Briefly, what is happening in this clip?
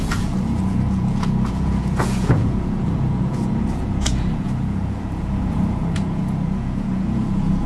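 A steady low rumble, with a few knocks and clicks over it.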